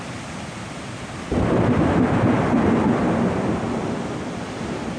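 Heavy rain falling steadily, and a thunderclap breaks in suddenly about one and a half seconds in, rumbling and slowly fading over the next few seconds.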